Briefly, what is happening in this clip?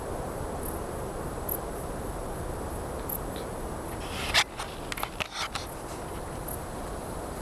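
Night insects chirping faintly in short high ticks over a steady rushing noise.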